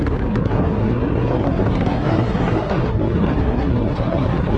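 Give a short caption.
Freefall wind rushing over a skydiver's camera microphone: a loud, steady buffeting roar.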